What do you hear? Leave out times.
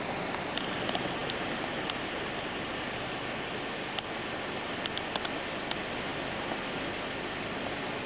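Steady rushing noise of sea surf and wind on the shore, with no engine heard.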